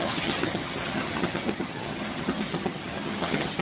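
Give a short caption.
Freight train of loaded covered hopper cars rolling past at speed, the wheels clicking and clattering over rail joints in an uneven rhythm under a steady rumble.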